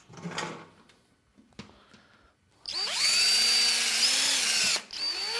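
Power drill driving a self-tapping screw through the overlapped seam of an aluminium skylight tube: the motor spins up about three seconds in and whines for about two seconds, then runs again briefly near the end.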